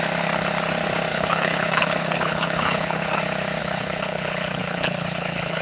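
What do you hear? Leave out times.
Goes 450 quad bike engine running at a steady pace while towing a skier, over a continuous rushing noise.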